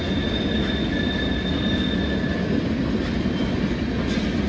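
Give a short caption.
Freight cars of a Norfolk Southern manifest train rolling past.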